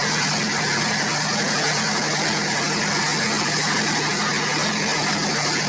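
Diesel engine of a Dynapac pneumatic-tyred road roller running steadily and loud, close by, with a constant low hum.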